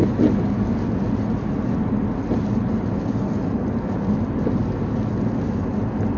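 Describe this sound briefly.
Steady road noise inside a moving car's cabin at highway speed: tyres on wet pavement and the engine's hum.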